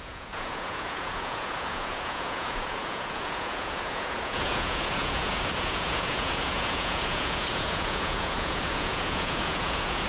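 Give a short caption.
Steady rush of a mountain river's flowing water.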